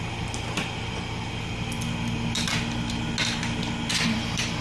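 Steady low hum with a handful of short clicks and rustles scattered through it, the sharpest about three and a half seconds in, and a faint steady tone through the middle.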